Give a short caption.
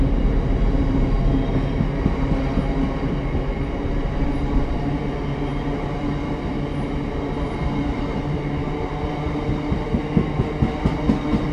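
Diesel-hauled freight train passing: a steady engine drone over rolling wheel-and-rail noise.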